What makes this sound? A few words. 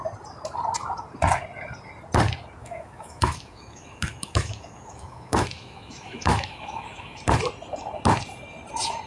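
basketball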